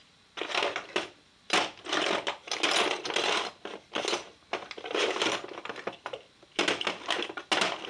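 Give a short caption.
Casters salvaged from photocopiers, together with hard plastic and metal parts, clattering and rattling in a wooden drawer as a hand rummages through them.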